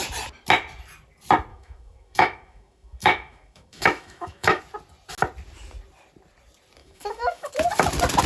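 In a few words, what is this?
knife chopping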